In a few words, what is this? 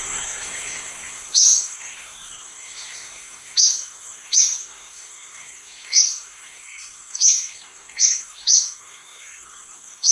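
bird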